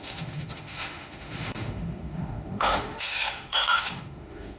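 Chopped fenugreek leaves tipped from one bowl into a ceramic bowl with a soft rustle, then three sharp clinks of crockery against crockery close together about three seconds in.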